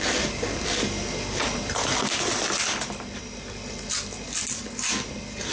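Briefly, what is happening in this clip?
Close-up chewing of crunchy puffed corn sticks: irregular crunches and crackles.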